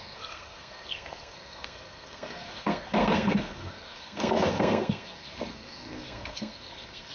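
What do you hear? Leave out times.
Irregular knocks and clicks.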